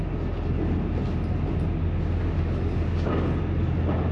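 NER Autocar No. 3170 railcar running along the track with a steady low hum from its engine and drive. About three seconds in, its wheels strike twice, a little under a second apart, as they cross a rail joint.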